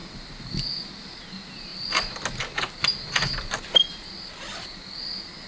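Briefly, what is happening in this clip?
Crickets chirping in a steady, pulsing high chorus.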